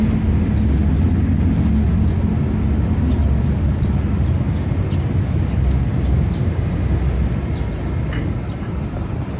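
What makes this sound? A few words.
ambient rumble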